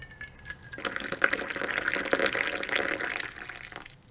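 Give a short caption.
Coffee poured from a stovetop moka pot into a metal mug.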